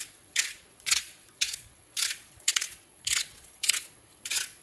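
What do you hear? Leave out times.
Disposable black peppercorn grinder being twisted by hand.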